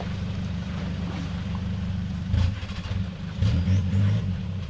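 Modified Toyota Hilux engine running at low revs while rock crawling, with throttle surges about two and a half seconds in and again near four seconds.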